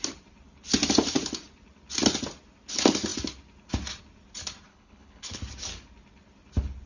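A bearded dragon's claws scrabbling and tapping on a laminate floor and mirror, in about eight short scratchy bursts.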